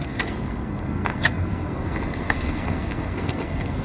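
Steady low rumble of a vehicle engine running, with a few light clicks: a pair near the start, the sharpest at about a second and a half, and another at about two and a half seconds.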